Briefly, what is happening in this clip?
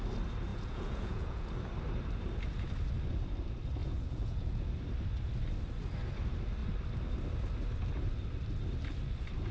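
Wind rushing over the microphone of a camera riding on a moving bicycle: a steady low rumble with a few faint clicks and rattles.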